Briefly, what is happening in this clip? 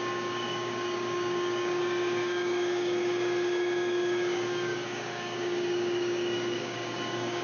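Carpet-cleaning machine running steadily: a rotary extraction head working over carpet with a portable extractor's vacuum pulling through the hose. A steady hum with a higher whine that wavers slightly.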